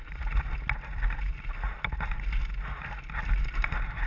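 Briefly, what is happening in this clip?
Mountain bike descending rocky dirt singletrack, heard from a helmet camera: wind rumbling on the microphone, tyres rolling and crunching over dirt and rock, and the bike rattling with many sharp clicks and knocks.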